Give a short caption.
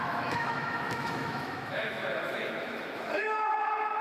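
Indoor basketball game: the ball bouncing on the court amid players' and spectators' shouting, echoing in a large gymnasium.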